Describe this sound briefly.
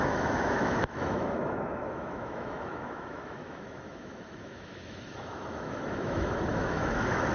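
Sea waves breaking on a pebble beach, the surf surging up over the stones and washing back.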